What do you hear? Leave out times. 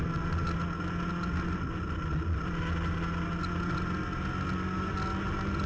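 Rally car engine at high revs, heard from inside the cabin. The revs climb in fifth gear.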